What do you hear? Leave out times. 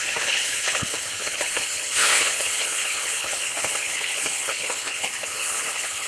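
Prawns coated in salt and turmeric dropped into hot mustard oil in an aluminium wok, bursting into a loud sizzle at once.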